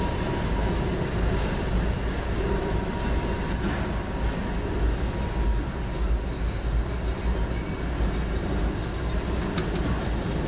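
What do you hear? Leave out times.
Freight train cars, enclosed autoracks among them, rolling steadily past at a grade crossing: a loud, continuous rumble of steel wheels on the rails with some clacking.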